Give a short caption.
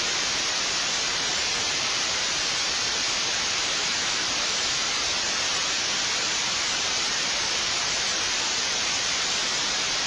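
Loud, even static hiss like white noise, unchanging in level and with no other sound in it.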